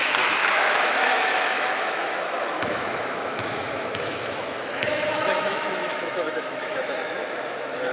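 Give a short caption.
Basketball bouncing on a sports-hall floor during a game, amid echoing voices and general hall noise.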